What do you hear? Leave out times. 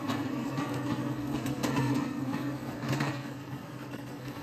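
Automatic metal paint-pail line running: a steady mechanical hum with a hiss of air and conveyor noise.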